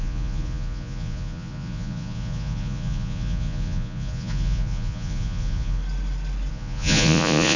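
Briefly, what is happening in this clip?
A 5.3-litre LS V8 starting up and settling into a steady idle.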